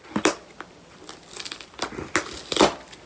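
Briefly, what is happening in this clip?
Cardboard packaging being handled and torn open: quiet rustling and crinkling, broken by several sharp snaps and knocks.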